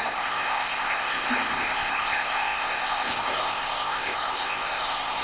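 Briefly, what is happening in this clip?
Wagner electric heat gun blowing steadily, a constant rush of air with a steady whine, as it heats shrink-wrap film to tighten it around a game case.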